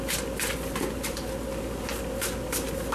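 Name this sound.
playing cards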